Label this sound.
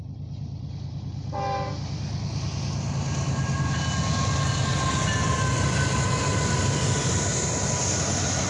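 freight train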